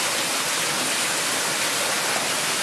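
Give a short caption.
Steady rush of water running through a fish grading and counting line, a roller grader feeding an automatic fish counter as African catfish pass through.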